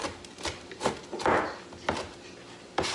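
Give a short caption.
Chef's knife chopping peppers on a thin plastic cutting board.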